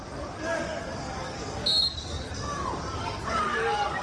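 Coaches and spectators shouting over one another at a wrestling bout in a large gym. About halfway through, a brief shrill high tone is the loudest sound.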